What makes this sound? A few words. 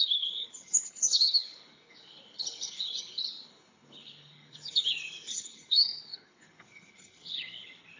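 bird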